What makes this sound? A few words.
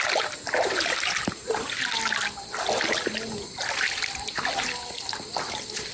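wading footsteps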